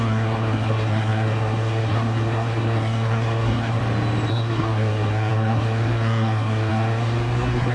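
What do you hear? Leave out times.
Crawler bulldozer's diesel engine running steadily at working revs while dozing clay.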